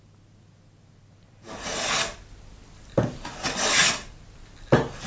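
Hand plane taking three strokes along the edge of a narrow board, each cut lasting under a second; the second and third strokes begin with a sharp knock as the plane lands on the wood.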